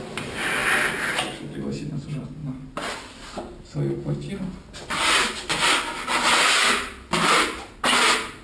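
A steel plastering trowel scraping across Venetian plaster on a wall, working the material in a series of sweeping strokes. The strokes come a little over a second long each, with the loudest about two-thirds of the way through.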